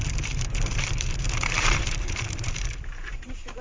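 Steady low rumble of a moving car, with a person's voice briefly near the end; the sound cuts off abruptly at the very end.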